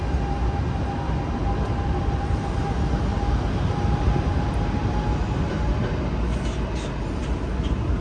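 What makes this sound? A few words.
train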